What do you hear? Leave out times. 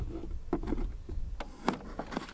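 Kitchen knife cutting through an orange and a lime on a plastic cutting board: a series of irregular knocks and scrapes as the blade meets the board.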